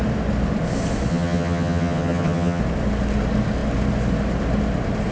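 Steady low hum of room tone in a large hall, with a faint soft rustle about a second in.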